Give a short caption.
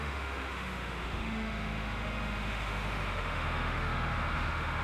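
John Deere utility tractor's diesel engine running under load while pulling a moldboard plough.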